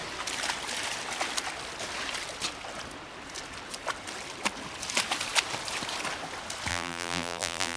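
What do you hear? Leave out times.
A dog wading through shallow river water over stones.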